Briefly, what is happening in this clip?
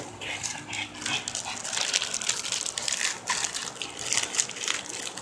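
Paper packing and packaging in a cardboard box crinkling and rustling as a pug noses through it and a plush toy is lifted out: a run of small, irregular crackles.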